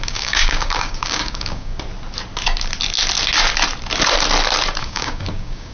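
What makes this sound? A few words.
foil wrapper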